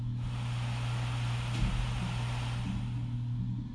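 Vornado PIVOT3 desk fan running, a steady low motor hum with a hiss of moving air, the hiss thinning near the end; a brief low knock about two seconds in.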